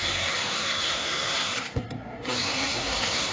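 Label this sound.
cordless drill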